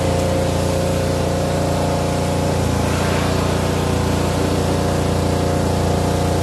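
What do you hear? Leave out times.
Pressure washer running steadily, a constant machine drone under the hiss of its water jet spraying against house siding.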